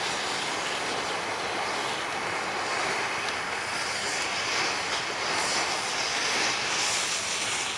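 Homemade rocket candy burning on an Xbox 360 motherboard with a loud, steady rushing hiss, which cuts off sharply about seven and a half seconds in as the charge burns out.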